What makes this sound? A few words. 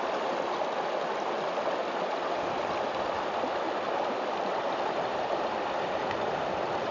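stream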